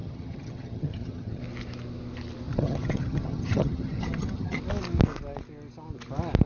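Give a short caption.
A steady low hum, with scattered knocks of footsteps on concrete.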